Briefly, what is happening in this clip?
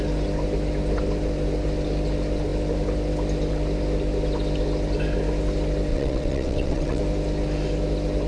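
Aquarium filter running steadily: a constant pump hum with water trickling and splashing lightly.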